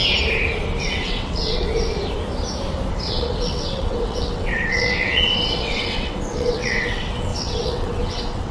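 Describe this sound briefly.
Forest birdsong.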